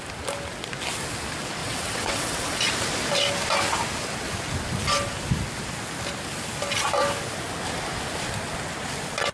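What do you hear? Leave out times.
Crumbled goat blood sizzling as it dry-fries in a large iron wok, with a metal ladle scraping and clinking against the pan several times as it is stirred.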